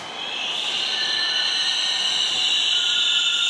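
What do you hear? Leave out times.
New York City subway 1 train coming into the station over a low rumble.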